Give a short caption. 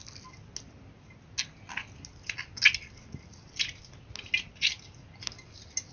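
Warm, softened cheese curd being squeezed and worked by hand over a metal sieve: faint, irregular wet squishing with small sharp clicks.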